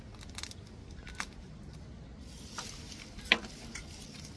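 Plastic zip-top bag crinkling and small clicks as the bag is handled with a knife, with one sharp click about three and a half seconds in, over a low steady rumble.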